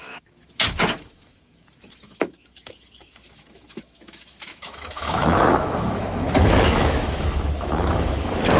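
A car door shuts with a sharp slam about a second in, among small clicks and knocks. About five seconds in, a car engine comes in loud and keeps running.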